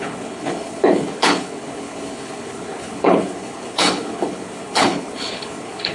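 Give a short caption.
Chess pieces knocked down on the board and the chess clock pressed during a rapid game: five sharp wooden knocks.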